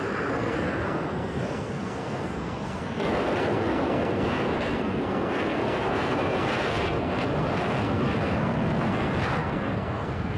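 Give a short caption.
Loud, steady jet noise from an F-35B Lightning II's F135 turbofan as the jet hovers and sets down vertically.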